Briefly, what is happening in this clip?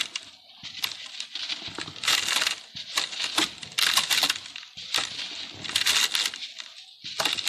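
Dry lumps of sand-and-cement mix crushed and crumbled by hand, a gritty crackling in repeated bursts, with grains and powder pouring into a plastic basin.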